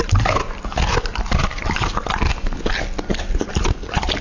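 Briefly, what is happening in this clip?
A large dog chewing raw meat and bone right at the microphone: a steady, rapid run of wet crunches, clicks and smacks as it bites and gnaws.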